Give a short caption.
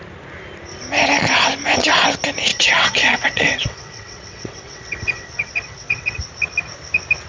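Quail calls in a field.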